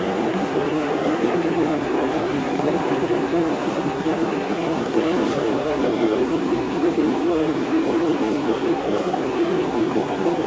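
Steady mechanical drone with a constant low hum running unchanged throughout.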